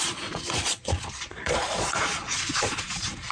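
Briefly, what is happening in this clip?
Sheets of scrapbook paper sliding and rustling against each other and the cutting mat as they are fanned out by hand, with faint scrapes and light taps.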